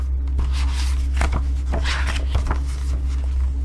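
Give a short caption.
Pages of a hardbound mediabook being handled and turned: a string of soft papery rustles and light clicks, over a steady low hum.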